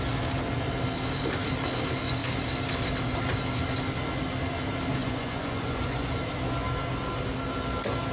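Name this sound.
kitchen equipment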